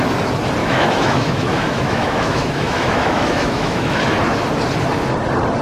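Large three-bladed wind turbine turning: a steady rushing noise from the rotor, with a faint swish that swells and fades every second or so.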